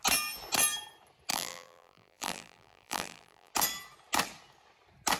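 Handgun fired eight times in a steady string, the shots about two-thirds of a second to a second apart, each with a short echo. A short ringing tone follows the third shot.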